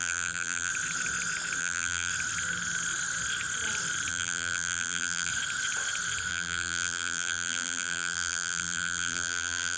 Trom Residence, Ghana - Swamp Chorus, Trom, Ghana.
Binaural Swamp Chorus recorded in a suburb of Koforidua, Ghana in September, 2021.
In the Soundscape:
Human voices in the background.
Unidentified species of toads and frogs in distinctive immersive fields.
The space has reverberant qualities.
Field Recording Gear: Soundman OKM Binaural set with XLR Adapter, ZOOM F4 Field Recorder.
8 September, 20:43